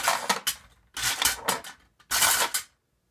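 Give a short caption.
American Flyer log loader dumping its load of wooden toy logs.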